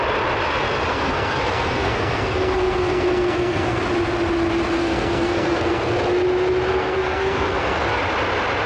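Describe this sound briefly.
Airbus A330 airliner's jet engines during the landing roll just after touchdown.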